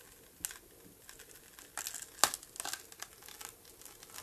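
Cracked glass back panel of a Samsung Galaxy Note 5 being peeled off its adhesive: a run of small crackles and clicks as the glue lets go, thickest and loudest about two seconds in.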